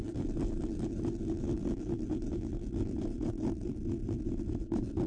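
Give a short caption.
Fingers rubbing and scratching fast on a Blue Yeti microphone's grille, heard right at the capsule as a loud, dense, rough rumble.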